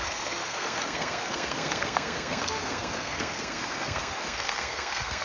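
Steady hiss of light rain falling on wet pavement and snow, with a few scattered drips.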